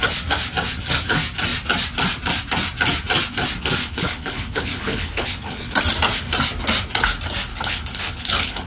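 Hand trigger spray bottle pumped rapidly, about four hissing squirts a second, misting chlorine dioxide solution (Vital Oxide) onto the back of a carpet; the squirting stops near the end.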